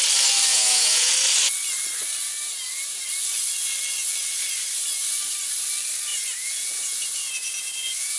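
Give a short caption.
Angle grinder with a flap disc sanding and shaping wood.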